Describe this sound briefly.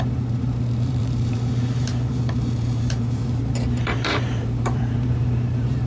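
Small metal clicks and ticks of a vape atomizer's parts and small tools being handled during a coil build.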